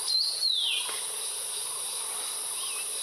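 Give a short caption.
Philippine trogon calls over a steady high insect drone.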